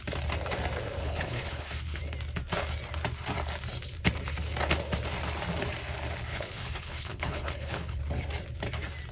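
Yellow-dyed gym chalk crunching and crumbling between fingers: a dense crackle of small snaps, with a sharp crack just after the start as a pressed chalk block breaks apart.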